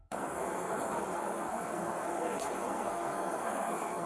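Steady hiss of outdoor background noise on police camera audio at a roadside sobriety-test stop, with a faint click about two and a half seconds in.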